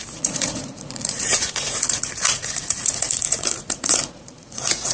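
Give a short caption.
Colored foil wrapping crinkling and tearing as it is peeled off a small toy car by hand, in bouts with short pauses.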